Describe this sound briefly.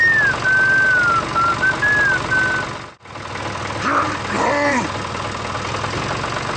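Tractor engine running with a steady low chugging.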